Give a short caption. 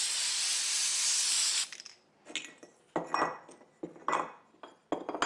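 Aerosol can of WD-40 Specialist long-term corrosion inhibitor spraying onto a motorcycle carburetor in three long hissing bursts. Between the first two bursts there is a run of clicks and knocks as the metal carburetor parts are moved, and there are a couple of single knocks before the last burst.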